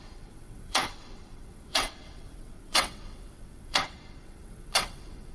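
A clock ticking once a second, each tick a sharp, evenly spaced click.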